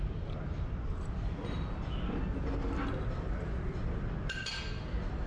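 Metal fork clinking against a ceramic plate, with one clear ringing clink about three-quarters of the way through, over a steady low background hum.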